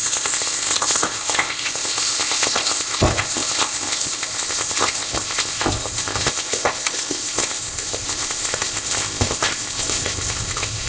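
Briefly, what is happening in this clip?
Salmon fillets frying in oil in a stainless-steel skillet: a steady sizzle with frequent small pops and crackles.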